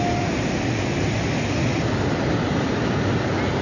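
Flood-swollen Teesta river rushing past in a steady, deep roar of fast water. A brief steady tone stops about half a second in.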